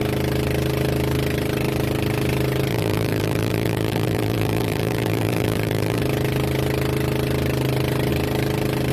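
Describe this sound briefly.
Outrigger boat's engine running steadily at speed under the load of a towed banana boat, over water rushing and splashing past the hull.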